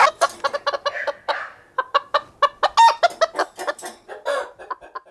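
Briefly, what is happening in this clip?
Domestic chickens clucking in a pen.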